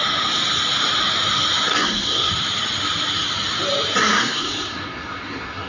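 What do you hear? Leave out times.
TIG (argon) welding arc on thin stainless steel pipe: a steady hiss with a high buzz.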